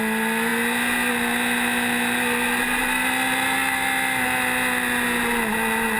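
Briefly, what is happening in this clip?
Motorcycle engine running steadily under way through the bends, its pitch easing down a few times and climbing again with the throttle, over road noise.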